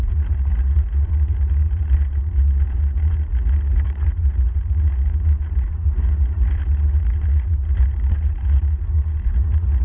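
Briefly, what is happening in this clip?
Bicycle riding along a gravel path, heard from a handlebar-mounted camera: a steady, loud low rumble of wind and ride vibration on the microphone over the hiss of the tyre on gravel, with scattered faint clicks.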